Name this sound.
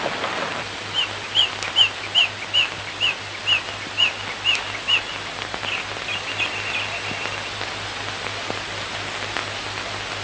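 bird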